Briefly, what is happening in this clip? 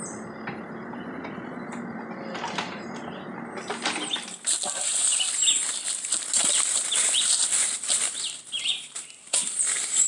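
A Bobcat mini excavator's diesel engine running steadily at a distance.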